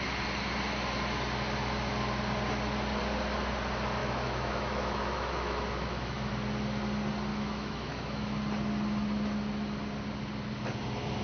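Steady low hum of an idling engine, a constant drone over a faint hiss.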